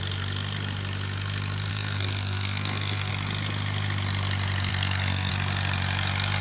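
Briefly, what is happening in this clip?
The 1949 Farmall Cub tractor's four-cylinder flathead engine runs steadily under load while the tractor pushes a pile of cow manure with its front blade.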